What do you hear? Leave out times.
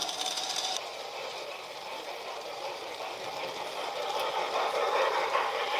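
Three-rail model trains running on the track.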